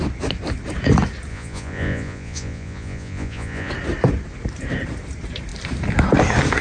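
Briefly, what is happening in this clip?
Nigerian Dwarf goat biting and chewing a hand-held carrot.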